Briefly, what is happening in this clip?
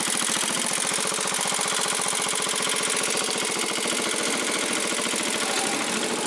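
1967 Sears Suburban 10 garden tractor engine running steadily under load as the tractor pushes snow with its front blade.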